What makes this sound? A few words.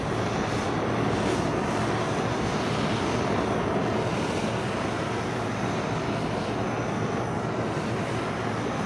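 blowtorch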